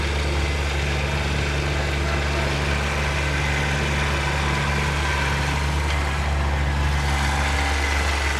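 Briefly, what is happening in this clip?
Kubota BX compact tractor's three-cylinder diesel engine running steadily at a constant speed, a deep drone with a thin high whine over it.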